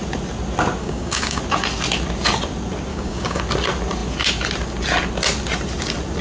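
Clear plastic binder sleeves crinkling as photocards are slid into their pockets and pressed flat: a scatter of faint, sharp rustles and clicks.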